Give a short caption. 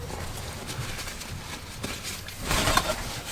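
Gloved hand working a spin-on oil filter on by hand through a plastic undertray opening.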